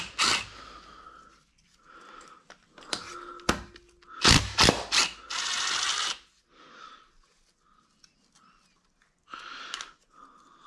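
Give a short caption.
Hand work on a car engine during disassembly.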